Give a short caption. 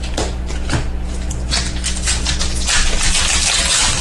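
Foil trading-card pack wrapper being handled and ripped open.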